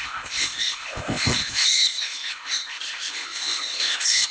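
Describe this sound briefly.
Sun conures screeching: many short, shrill calls overlapping one another without a break.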